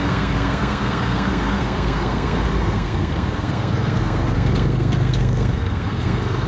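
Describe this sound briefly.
Engine of a tracked crawler carrier running steadily as it reverses down onto a steel ferry.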